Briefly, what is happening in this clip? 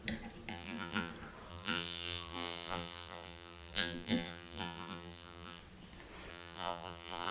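A spoon scooping canned green peas out of a glass jar and stirring them into a bowl of diced salad: scattered sharp clinks of the spoon on jar and bowl with soft wet scraping between.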